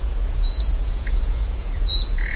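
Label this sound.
nature ambience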